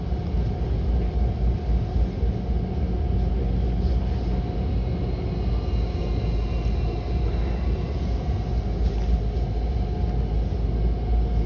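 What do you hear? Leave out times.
Hankyu Takarazuka Line electric train running at speed, heard from inside the car: a steady rumble of wheels on rail with a constant low hum.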